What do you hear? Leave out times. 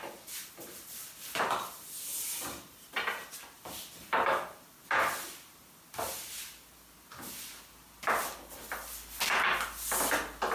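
Long, thin wooden rolling pin (oklava) rolling yufka dough over a glass tabletop.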